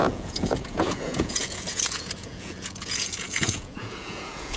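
A bunch of keys on a keyring jingling and clinking in irregular bursts, with two longer jingles around the middle.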